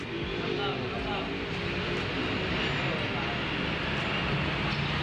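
Indistinct voices of several people talking over a steady background din in a busy eatery.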